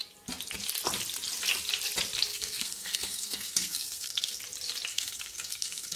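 Whole spices (dried red chillies, cumin seeds, cardamom and cinnamon) sizzling and crackling in hot oil in a stainless steel pot while being stirred with a spatula. The sizzle starts about half a second in, after a few clicks.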